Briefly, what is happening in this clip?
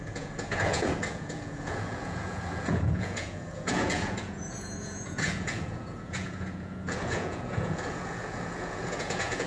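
Automated side-loader garbage truck working its curbside route: the diesel engine runs steadily while the side arm lifts and dumps trash carts. About a dozen loud clanks and bangs come at irregular intervals as carts knock against the hopper and the arm.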